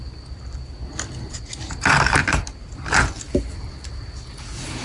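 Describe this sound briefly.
Small plastic clicks and clatter of a Porsche 944 speedometer's odometer assembly being handled by hand.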